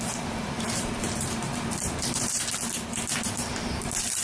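Foil wrapper of a Topps Merlin Chrome trading-card pack crinkling as it is handled and torn open. The crackling starts about two seconds in and gets louder near the end.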